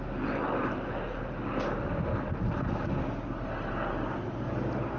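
Halved Brussels sprouts being set one by one flat side down on a preheated metal sheet pan, with a few soft taps and knocks about two to three seconds in, over a steady low drone.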